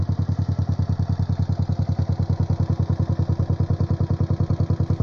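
Small single-cylinder motorcycle engine idling steadily, with even exhaust pulses of about ten a second.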